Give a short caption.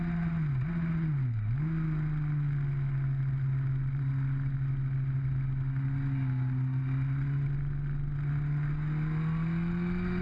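Sport motorcycle engine at high revs, heard onboard at track speed with rushing wind.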